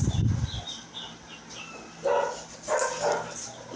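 Brief handling noise, then two short animal calls about two seconds in, under a second apart.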